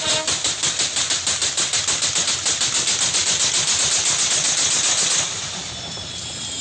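A rapid string of sharp firecracker bangs going off on the rails under the front wheels of a diesel locomotive, quickening to about ten a second and stopping abruptly after about five seconds. Then the locomotive's steady running noise, with a faint falling whine.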